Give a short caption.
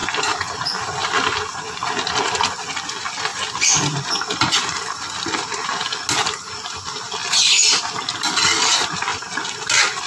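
Coconut milk simmering down in a metal wok with a steady bubbling hiss, broken by a few sharp scrapes and clinks of a spatula against the pan as malunggay (moringa) leaves are stirred in.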